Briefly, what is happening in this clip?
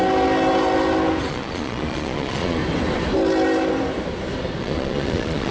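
Freight train rolling past with wheels clacking over the rail joints, while an approaching CSX diesel locomotive sounds its air horn in four blasts, the last the longest.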